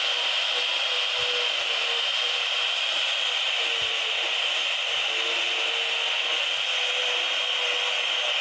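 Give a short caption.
Makita angle grinder grinding into the top of a steel pipe.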